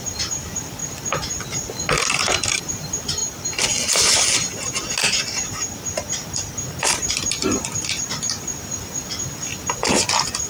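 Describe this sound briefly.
Scissors cutting out a paper tracing pattern.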